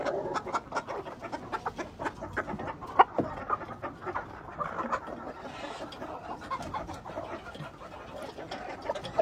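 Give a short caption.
A flock of chickens clucking as they feed, with many quick pecking taps as they peck azolla from a metal trough feeder.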